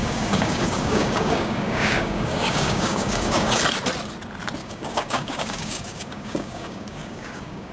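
Cardboard box handled by gloved hands: scuffs, rubbing and small knocks as it is moved on the table and its lid opened, loudest about three and a half seconds in, then a few quieter clicks and scrapes.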